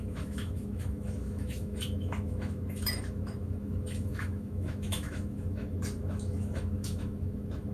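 Eating sounds: irregular small clicks and wet smacks of chewing and of chopsticks picking at food and tapping dishes, over a low steady hum.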